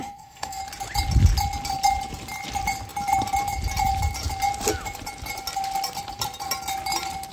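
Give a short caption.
A herd of goats and sheep on the move over stony ground: a clatter of hooves on loose rock, with a steady bell-like ringing throughout.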